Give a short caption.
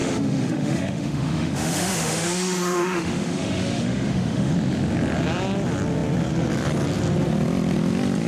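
Several off-road dirt bike engines racing at once, revving up and down as the bikes accelerate out of corners and roll off, with overlapping rising and falling engine notes.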